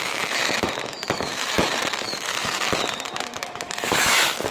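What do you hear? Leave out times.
Many New Year's fireworks going off at once: rockets, bursts and firecrackers in constant bangs and crackling.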